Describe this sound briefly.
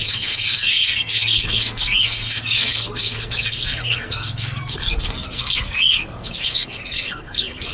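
A large flock of budgerigars chattering, with many overlapping high chirps and warbles at once.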